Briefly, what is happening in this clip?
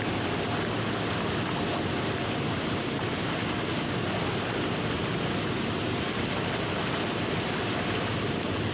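Steady seaside ambience: wind and lapping water make an even wash of noise, with a faint steady hum underneath.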